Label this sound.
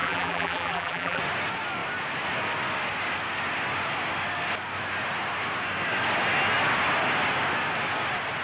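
noise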